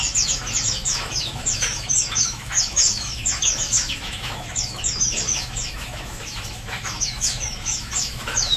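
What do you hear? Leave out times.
Many small aviary birds chirping continuously.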